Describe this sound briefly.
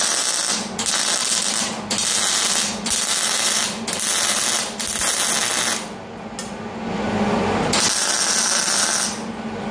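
MIG welder laying a series of short stitch welds on a small steel frame.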